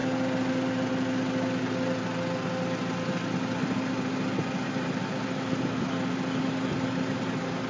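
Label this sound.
engine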